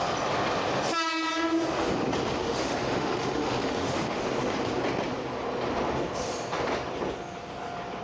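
Ohmi Railway 800 series electric train (ex-Seibu 401 series) gives one short horn blast about one and a half seconds in. It is sounded at a whistle sign for an unguarded level crossing. The train then runs close past with a loud rush of running noise and clicks of wheels over the rails, dropping away near the end.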